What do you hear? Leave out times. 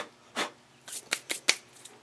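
A small metal spoon working in a sand mold.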